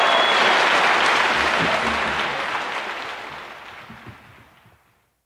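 Audience applause after a live jazz performance, starting loud and fading out steadily over about five seconds.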